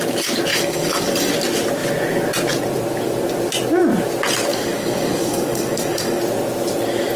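A small cardboard product box and a cream eyeshadow pot being opened and handled by hand: scattered light clicks and taps of packaging. A short murmur of a voice about three and a half seconds in.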